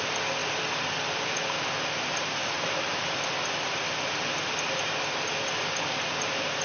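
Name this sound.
computer mouse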